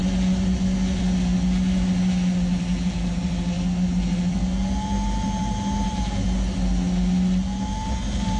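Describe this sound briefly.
Flexible-shaft rotary tool running steadily with a sanding drum held against a revolver grip, sanding down the hardened epoxy filler in a chipped spot. It gives a steady whine whose pitch dips and rises slightly a few times.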